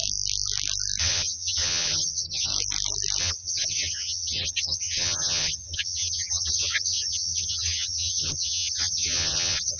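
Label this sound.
room tone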